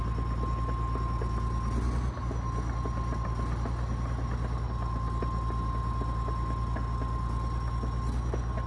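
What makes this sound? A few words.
bulldozer engine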